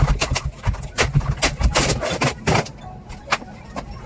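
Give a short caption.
Scattered knocks, cracks and bangs of a wooden wall cabinet being pulled and pried off the wall, in several clusters of sharp impacts with short quieter gaps between.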